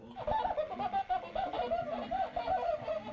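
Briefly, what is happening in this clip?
High-pitched laughter in long runs of quick, rapid pulses.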